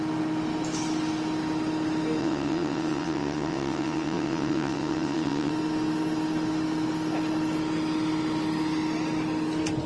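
Concrete boom pump truck's diesel engine running at a steady speed, a constant hum that drops in level about nine and a half seconds in.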